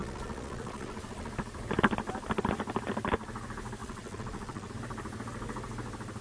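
Yamaha Grizzly 700 ATV's single-cylinder engine idling with a low, steady hum. About one and a half seconds in, a rapid rattling clatter lasts about a second and a half.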